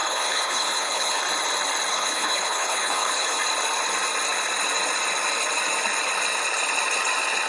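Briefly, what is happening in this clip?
Oster Prima Latte II espresso machine frothing milk.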